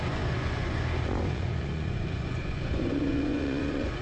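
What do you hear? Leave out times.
Dirt bike engine revving up and falling back over and over as the rider works the throttle and shifts gears, heard close up from the handlebars.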